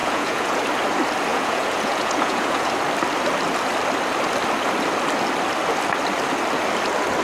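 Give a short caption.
Shallow, rocky stream running over stones, a steady rushing and gurgling of water.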